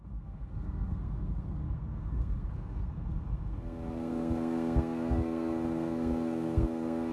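Boat motor running at a steady speed: a low rumble at first, then a steady engine tone from about four seconds in, with a few short low thumps in the second half.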